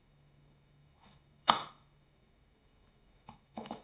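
Kitchen knife slicing through an Amanita calyptrata mushroom stem and knocking on a plastic cutting board: one sharp knock a little under one and a half seconds in, then two or three quicker, softer knocks near the end.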